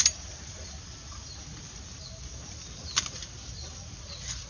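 A short burst of crackling rustles and clicks as an air rifle is handled against dry leaves and ghillie-suit fabric, then a quiet background broken by one faint rustle about three seconds in.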